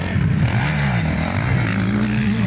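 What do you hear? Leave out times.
Motocross dirt bike engines revving on the track, their pitch repeatedly rising and falling as the throttle is worked.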